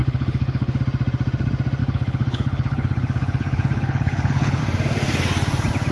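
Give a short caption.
Motorcycle engine running steadily at a constant speed.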